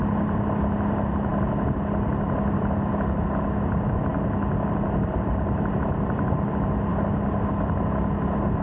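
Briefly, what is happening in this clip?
Royal Enfield Scram 411's single-cylinder engine running at a steady cruise, holding an even, unchanging engine note.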